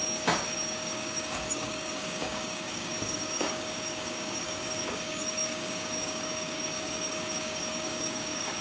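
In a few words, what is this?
electric motor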